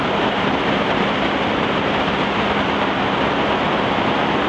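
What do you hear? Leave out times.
Steady rush of water spray from a barefoot water skier's feet planing across the water behind a speeding tow boat, with wind on the microphone and a low steady engine hum underneath.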